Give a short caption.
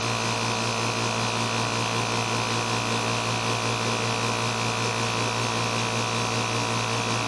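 VEVOR portable air compressor's electric motor and pump running with a steady hum, rather quiet for an air compressor, as it builds tank pressure between 80 psi and its 115 psi cut-out.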